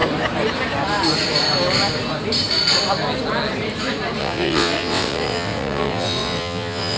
Sevilla, Provinz Sevilla, Spanien - Sevilla - street cafe - morning atmosphere
At a street cafe on a sunday morning - the sound of people talking while having their breakfast - cars and motorcycles passing by.
international city sounds - topographic field recordings and social ambiences